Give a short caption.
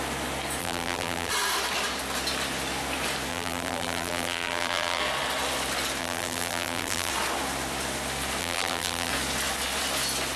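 Excavator engine running steadily under hydraulic load while an MTCR 04 hydraulic demolition shear crushes a reinforced concrete beam, with irregular crunching and cracking of concrete breaking up in its jaws.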